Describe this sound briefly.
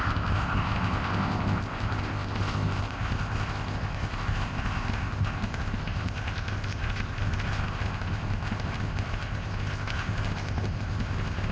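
Mountain bike riding over rough, stony ground: steady tyre noise with many small rattles and clicks, and wind rumbling on the action-camera microphone.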